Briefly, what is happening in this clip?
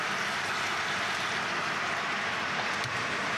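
Pork ribs in green chile sauce sizzling and bubbling in a steel pot, a steady frying hiss, with a couple of faint knocks from a wooden spoon stirring it.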